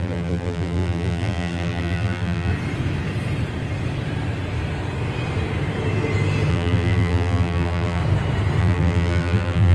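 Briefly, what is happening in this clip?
Double-stack container train rolling past: a steady rumble and rattle of wheels on rail from the passing well cars.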